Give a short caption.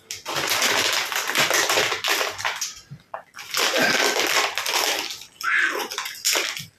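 Plastic snack packet crinkling and rustling in two long stretches as a hand rummages in it for a pork scratching.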